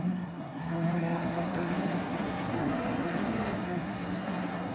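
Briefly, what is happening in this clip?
Diesel engine of a Ford F-550 bucket truck running steadily while its Terex Hi-Ranger boom is raised.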